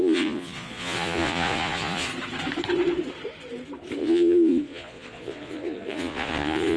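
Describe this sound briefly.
Several caged white ringneck doves cooing, about ten low rolling coos one after another, with short rustling noises in between.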